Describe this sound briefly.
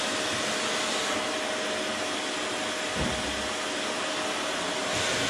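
Electrolux canister vacuum cleaner running steadily, a constant airflow hiss with a steady motor whine.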